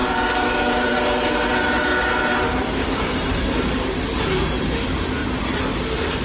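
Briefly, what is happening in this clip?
BNSF coal train passing.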